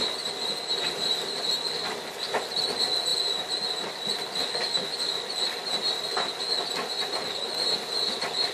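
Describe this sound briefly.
Potato cleaning line running: belt conveyors and brush rollers make a steady mechanical rumble with a high, even whine. Potatoes dropping and tumbling through the machine give occasional knocks.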